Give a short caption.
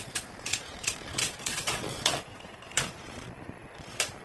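Two Beyblade spinning tops, Galeon and Galux, clashing in a plastic stadium.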